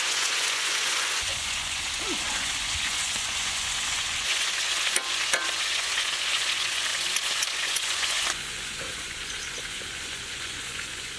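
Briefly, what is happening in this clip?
Chicken drumsticks sizzling steadily as they fry in oil in a wide pan.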